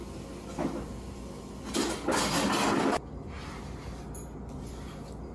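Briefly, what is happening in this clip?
Kitchen dishes and utensils clinking and knocking in short, scattered clatters.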